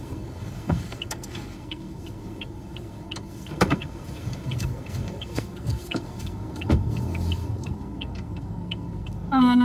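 Car cabin noise while driving slowly: a steady low rumble with scattered light clicks and a few louder knocks.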